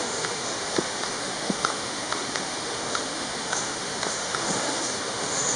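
Black woodpecker pecking at tree bark: scattered light taps at irregular spacing, roughly three a second, not a drumming roll.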